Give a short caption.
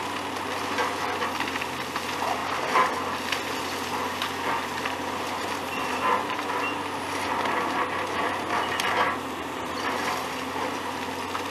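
Hydraulic excavator demolishing a concrete road bridge: a dense crackling noise of breaking material with frequent irregular knocks, over the machine's running engine.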